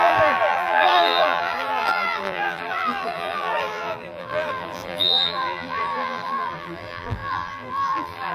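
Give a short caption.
Several men shouting and calling out at once during football play, their voices overlapping.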